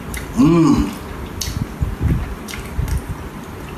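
A man eating a sticky glazed chicken wing: faint chewing and mouth clicks and the soft squish of the meat being pulled apart by hand. A short voiced 'mmm' rises and falls about half a second in.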